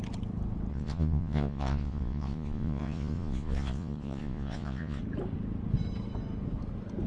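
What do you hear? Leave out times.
Water splashing and sloshing as a fish is held and worked back and forth in the water against an aluminium boat hull, with many short irregular splashes, wind on the microphone and a steady low hum underneath.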